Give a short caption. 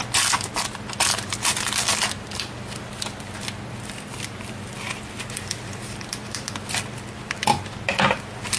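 Small thin plastic bags rustling as fingers open, squeeze and empty them.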